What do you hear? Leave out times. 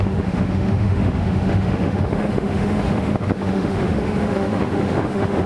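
DJI Phantom 2 quadcopter's four motors and propellers buzzing steadily in flight, heard up close from the camera slung under the drone.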